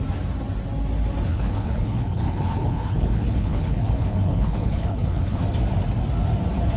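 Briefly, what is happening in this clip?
Sangi Railway Hokusei Line narrow-gauge electric train heard from inside the passenger car while running. A steady low rumble of wheels on rail and running gear, with faint whines that drift slightly in pitch.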